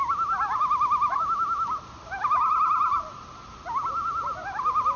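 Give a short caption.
Common loon calling.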